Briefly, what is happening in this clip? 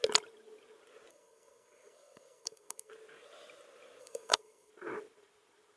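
Water sloshing and splashing in a natural swimming pool, with a handful of sharp splashes standing out over a steady wash of water noise.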